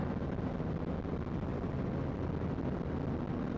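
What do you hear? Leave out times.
Robinson R44 helicopter's engine and rotor running steadily on the ground, heard from inside the cabin as a loud, even drone.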